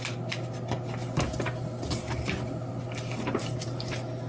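A paperback picture book being handled and its pages turned: a few soft paper rustles and taps, the clearest about one and a half seconds in and again about two and a half seconds in, over a steady low hum.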